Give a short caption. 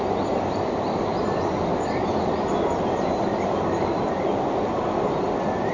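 Steady rush of a mountain river's flowing water.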